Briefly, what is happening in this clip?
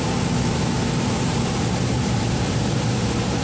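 Cabin noise inside a 2012 Gillig Low Floor transit bus under way: a steady engine drone over road and tyre noise. The engine note climbs and swells a few times as the bus picks up speed.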